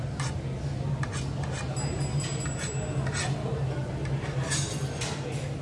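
Cutlery and glass clinking against dishes during a meal, in many short light clinks, over a steady low hum.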